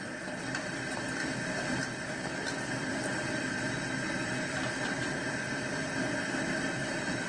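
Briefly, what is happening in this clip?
Pressurized burner of a Coleman 426 white-gas camp stove burning with a steady hissing roar, with a few faint clicks.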